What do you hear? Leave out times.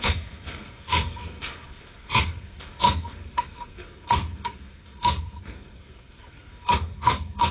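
Hand hammer striking a drift punch through a red-hot tong blank over the anvil's pritchel hole, opening the rivet hole: many sharp, ringing metal strikes at an uneven pace, sometimes several in quick succession.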